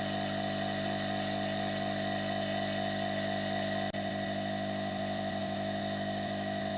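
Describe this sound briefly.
No-name ZD-939L hot air rework station blowing at its maximum settings.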